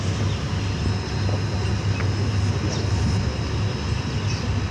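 Outdoor ambient noise: a steady low hum and an even hiss with a thin steady high tone, and a few faint, brief high sounds scattered through it.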